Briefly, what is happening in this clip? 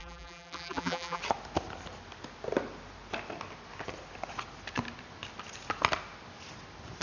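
Paper slips rustling and crackling as they are unfolded and handled by hand, in scattered short, irregular crackles and light taps.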